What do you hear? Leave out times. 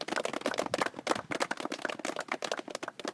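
A small group of people clapping their hands, with individual claps heard separately.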